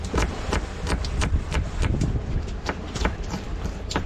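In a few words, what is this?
knocking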